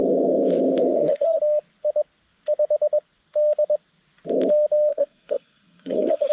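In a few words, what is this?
radio transceiver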